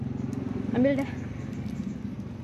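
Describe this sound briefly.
Motorcycle engine running steadily nearby: a constant low hum with a fast, even pulse.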